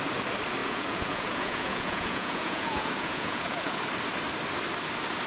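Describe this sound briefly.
Steady rushing of whitewater in a river rapid.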